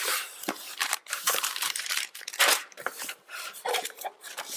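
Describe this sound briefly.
Clear plastic bags of loom rubber bands crinkling and rustling in the hands as they are taken out of a cardboard box and set down, with a few soft knocks from the box and packaging.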